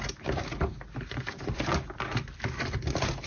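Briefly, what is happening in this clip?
Plastic sleeve pages of a photocard binder crinkling and rustling as they are handled and turned, with many small irregular clicks and taps.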